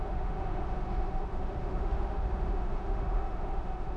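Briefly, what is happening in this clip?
Interior sound of a New Flyer D60LFR articulated diesel bus under way, heard from inside the passenger cabin: a loud, steady drone with a few held humming tones from the engine and drivetrain.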